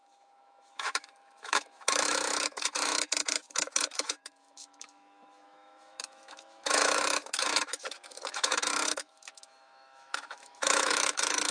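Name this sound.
woodworking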